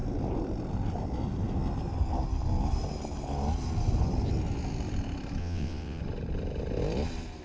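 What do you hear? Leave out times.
Several different engines revving in turn, cutting abruptly from one to the next.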